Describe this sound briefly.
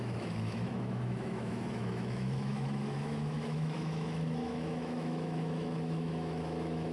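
Oliver 1720 tractor's engine running hard under load as it drags a weight sled down the pulling track. The note is loud and steady, with only small shifts in pitch.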